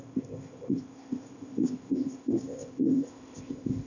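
Felt-tip marker writing on a whiteboard: a run of short, irregular strokes as letters are drawn.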